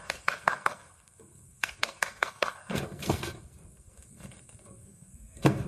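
Metal body of a vehicle being battered by an African elephant bull pushing it with its tusks: quick runs of sharp metallic knocks, a heavier crunch past the middle, and one loud heavy bang near the end.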